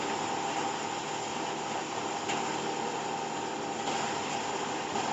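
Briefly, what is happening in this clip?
Hydraulic silage baler's motor and hydraulic pump running steadily with a held whine.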